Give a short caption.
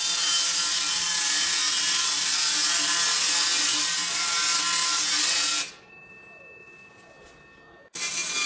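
200 W handheld laser cleaner stripping rust from a steel beam.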